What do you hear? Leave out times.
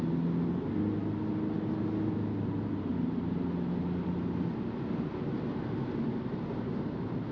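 Cabin sound of a BMW 220d xDrive Gran Coupe cruising on the motorway: steady tyre and wind noise under the low drone of its four-cylinder diesel. The drone shifts pitch in steps a few times.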